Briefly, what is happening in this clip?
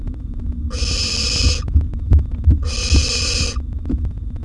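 Barn owl nestlings' hissing begging calls.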